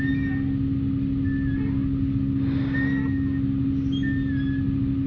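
A metal swing set's hangers squeaking as a child swings high: four short squeals at a steady swing rhythm, over a steady low hum.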